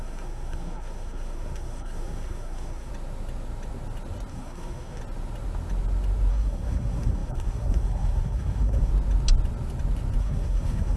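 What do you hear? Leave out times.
Car cabin sound.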